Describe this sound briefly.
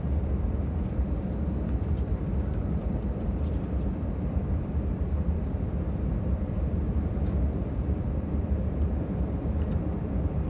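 Steady cabin noise of an Airbus A319 airliner on final approach: a constant deep rush of engine and airflow noise.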